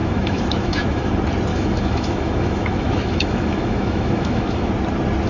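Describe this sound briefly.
Steady low rumble inside a car's cabin from the idling engine.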